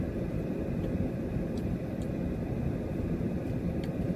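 Steady low rumble of a parked car running, heard inside its cabin, with a few faint ticks over it.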